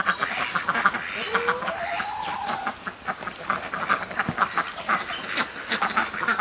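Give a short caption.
A group of ducks quacking in quick, repeated runs of short calls.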